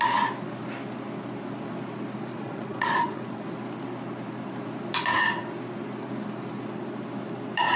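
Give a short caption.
Metal spoon clinking against a copper saucepan as sauce is spooned out.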